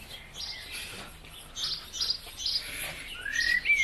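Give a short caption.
Small songbirds singing and chirping, many short calls and whistled phrases overlapping.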